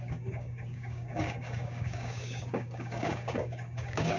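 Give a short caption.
Kitchen knife slicing long green chili on a cutting board: a few irregular knocks as the blade strikes the board, over a steady low hum.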